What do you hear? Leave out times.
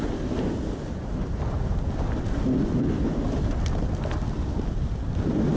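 Wind buffeting the microphone of a camera riding fast down a snow slope.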